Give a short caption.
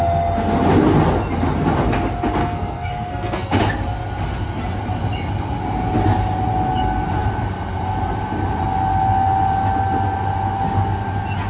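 Running sound inside a JR East E531 series electric train: the traction motor whine climbs slowly in pitch as the train gathers speed, over a steady rumble of the wheels on the rails. A few clacks come from wheels crossing rail joints.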